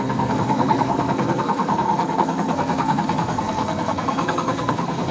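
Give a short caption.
Baby diaper production machine running at speed: a steady mechanical drone with a rapid, even clatter, its level swelling and easing slightly.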